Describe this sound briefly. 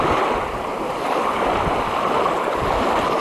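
Small wind-driven waves breaking and washing up onto the shore in a steady rush, with gusts of wind buffeting the microphone.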